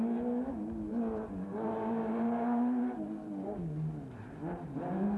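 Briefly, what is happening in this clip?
Rally car engine running hard, its pitch repeatedly rising as it revs up and dropping sharply at each gear change or lift.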